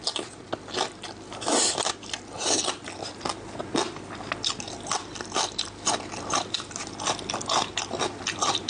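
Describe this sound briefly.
A man chewing mouthfuls of cold mixed vegetables and braised meat close to a clip-on microphone, with many small sharp clicks of chewing.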